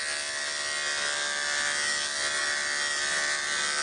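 Corded electric dog-grooming clippers running with a steady buzzing hum as they are passed through a goldendoodle's coat.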